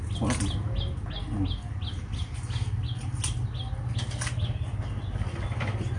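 A small bird chirping steadily, short high falling chirps about three a second, over a low steady hum, with a few sharp clicks.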